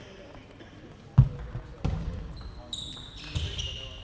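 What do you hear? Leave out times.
Voices talking in a sports hall, with scattered sharp clicks of table tennis balls from play at other tables.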